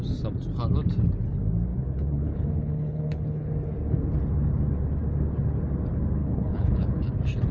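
Car driving, heard from inside the cabin: a steady low hum of engine and road noise.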